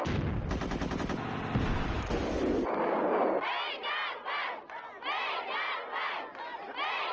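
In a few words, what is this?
gunfire, crowd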